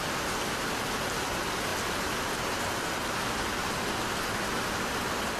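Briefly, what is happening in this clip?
Steady rain falling, an even unbroken hiss with faint fine drop ticks.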